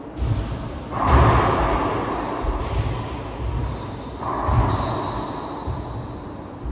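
Racquetball rally: the ball cracking off racquets and the court walls, each hit ringing out in the enclosed court's hard echo. The two loudest hits come about a second in and again about four and a half seconds in, with lighter knocks between.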